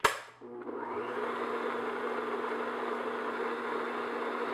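Electric stand mixer switched on with a click, its motor spinning up and then running steadily at medium-high speed, the paddle beating butter and sugar together in a glass bowl.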